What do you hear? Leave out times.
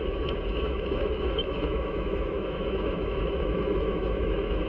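Steady wind and road rumble picked up by an action camera on the handlebars of a moving road bike.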